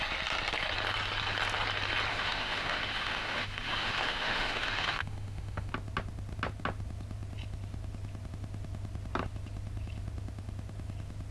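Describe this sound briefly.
Hand-cranked stainless-steel coffee grinder grinding beans.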